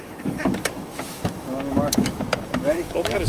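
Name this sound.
voices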